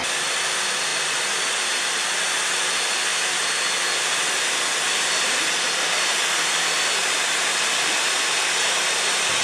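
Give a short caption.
Weldy EX2 hand-held plastic extrusion welder running while welding a seam on a plastic tank.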